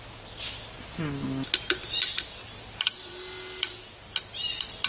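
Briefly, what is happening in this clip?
Sharp clicks as the ElectroPal 61A trolling motor's speed and direction switch is worked and tapped, while the motor hums faintly in short stop-start spells; the owner suspects a faulty switch. Crickets chirp steadily behind.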